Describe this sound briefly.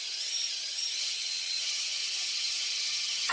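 Cordless drill spinning a cobalt HSS bit into a broken M6 bolt in a Honda NT400 engine casing, a steady motor whine with hiss whose pitch shifts slightly as it runs.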